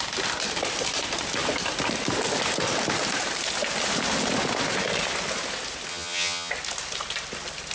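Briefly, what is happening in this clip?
Eastern white pine falling: wood cracking and splintering.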